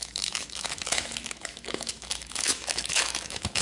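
Plastic wrapper of an Upper Deck hockey card pack crinkling as it is handled and torn open, a dense run of irregular crackles.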